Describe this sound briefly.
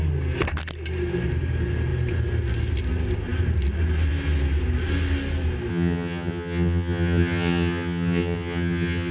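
Banger racing car's engine heard from inside the stripped cabin, revving up and down with the throttle.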